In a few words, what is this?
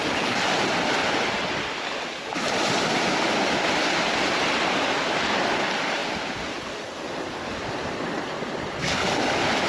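ocean waves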